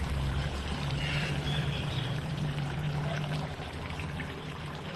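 Chicken curry bubbling at a simmer in the pot: a steady wet hiss of bubbles, with a low hum underneath that fades about four seconds in.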